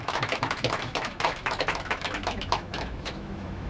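A small group clapping, a dense patter of claps that thins out and stops about three seconds in.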